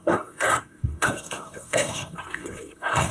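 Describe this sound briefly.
Metal spatula scraping and knocking against a frying pan while stir-frying cauliflower and shrimp: irregular clinks and scrapes.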